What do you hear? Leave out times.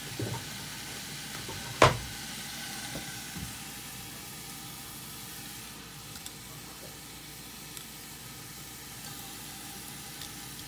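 Vegetable stew sizzling in a pot under a glass lid: a steady hiss.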